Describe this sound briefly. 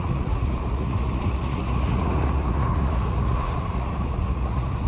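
Ocean surf breaking and washing over the rocks of a jetty, mixed with wind buffeting the microphone: a steady, loud rush.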